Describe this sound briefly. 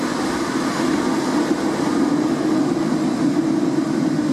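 A Porto Metro light-rail vehicle running at speed through a tunnel, heard from the front cab. Its wheels and running gear make a steady, loud rumble, with a fainter higher whine that comes and goes.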